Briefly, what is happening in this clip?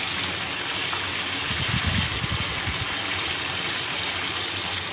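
Chicken pieces deep-frying in hot oil over high heat: a steady, even sizzle and bubbling as the pieces brown.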